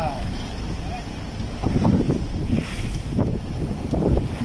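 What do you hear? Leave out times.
Wooden fishing boat under way at sea: water rushing and splashing against the hull, with wind buffeting the microphone in irregular gusts.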